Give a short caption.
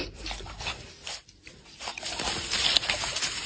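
Soft, irregular crunching and rustling of dry grass and twigs, the crackle of a small animal moving in them.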